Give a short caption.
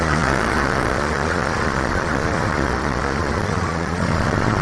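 Road traffic driving through floodwater: bus, auto-rickshaw and scooter engines running with tyres splashing through the water.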